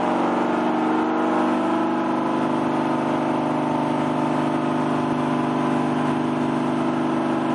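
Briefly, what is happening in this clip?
A 6.2-litre LS3 V8 with an aftermarket TSP 231/236 cam, in a C5 Corvette on a chassis dyno, running under load at a steady engine speed.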